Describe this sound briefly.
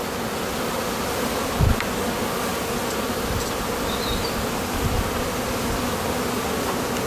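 Honeybees buzzing on a comb frame lifted out of the hive: a steady, even hum of many bees.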